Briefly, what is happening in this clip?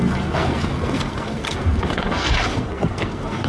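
Wind blowing across the microphone over water sloshing against the stern of a boat, with a few brief louder gusts or sloshes.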